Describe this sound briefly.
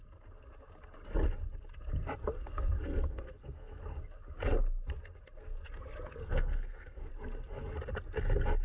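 Muffled underwater rumble of water moving around a camera housing, broken by repeated knocks and bumps as a speargun and a speared sea bass are handled underwater.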